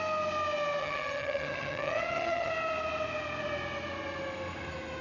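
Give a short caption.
Fire engine siren on a 1996 KME pumper.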